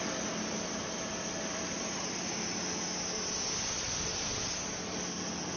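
1972 Onan 30EK genset's Ford four-cylinder engine running steadily on wood gas from a gasifier fed through a homemade carburetor, with a high hiss over the engine note that swells about four seconds in and then eases.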